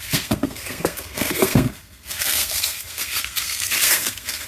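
Plastic wrap and packing paper crinkling and rustling as hands unwrap a cast aluminum handwheel, with a few short knocks in the first two seconds, the loudest about two seconds in.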